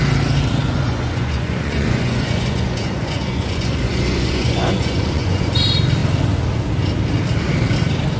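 Street traffic heard from an open pedal rickshaw: motor vehicles running past in a steady low rumble, with a brief high-pitched tone about six seconds in.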